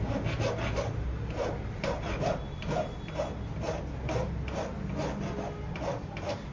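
Flat hand file rasping back and forth across a steel car key blade (a Ford Figo key), about two strokes a second. The key is being cut by hand to the marks the lock has left on the blank.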